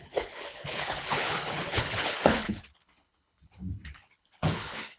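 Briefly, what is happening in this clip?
Cardboard shipping box being opened by hand: flaps and cardboard scraping and rustling, with knocks and rough tearing.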